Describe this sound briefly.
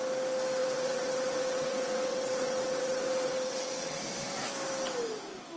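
Kärcher WD3 wet and dry vacuum cleaner running with a steady whine and rush of air.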